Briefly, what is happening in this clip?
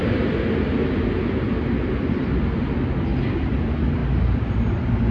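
MacNeil Tech 21 car-wash dryers running: a steady, loud rush of blown air over a low hum.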